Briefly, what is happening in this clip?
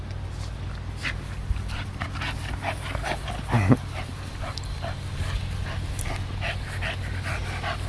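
Blue Staffordshire bull terrier panting while mouthing and chewing an old boot, with scattered short clicks and rustles throughout.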